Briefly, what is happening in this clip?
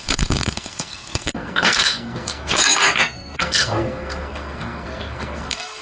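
Brass fittings and copper tubing clinking and clattering as they are handled and screwed together, a string of sharp metallic clicks, some with a short ring.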